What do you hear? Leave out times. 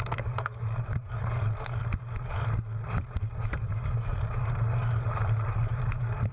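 Cyclocross bike ridden over grass and dirt, heard from a camera on its handlebars: a steady rush of wind and tyre noise, with frequent clicks and rattles as the bike goes over bumps.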